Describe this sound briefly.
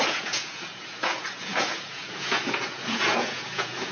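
Kitchen knife chopping through soft dough and tapping on a plastic cutting board: a run of sharp, irregular taps.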